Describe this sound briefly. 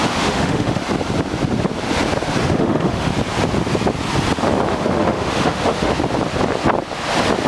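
Floodwater rushing and churning through a breach in a road embankment: a loud, steady rush of turbulent water, with wind buffeting the microphone.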